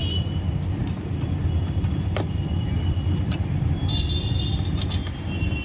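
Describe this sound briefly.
Steady street traffic rumble.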